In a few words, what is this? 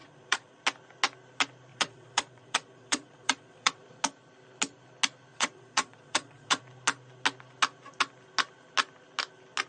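clicks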